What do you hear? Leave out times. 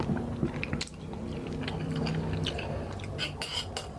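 Close-up eating sounds.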